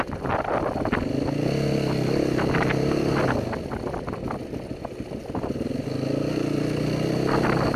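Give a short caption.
Yamaha dirt bike engine under way on rough ground, its note rising with the revs and dropping back several times as the throttle opens and closes.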